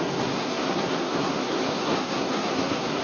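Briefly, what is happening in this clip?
Waterfall cascading over boulders: a steady, unbroken rush of falling water.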